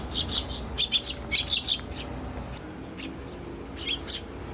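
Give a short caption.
Eurasian tree sparrows chirping.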